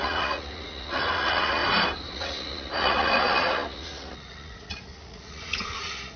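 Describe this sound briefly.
A person breathing heavily close to the microphone.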